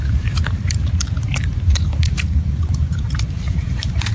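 Irregular crisp clicks and crunches, about a dozen, over a steady low rumble.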